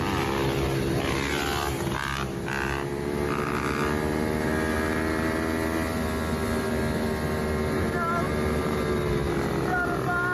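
Dirt bike engines running at a fairly steady cruising pitch, with road and wind noise. A brief knock about two seconds in.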